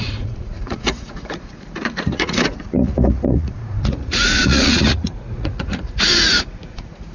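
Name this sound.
power drill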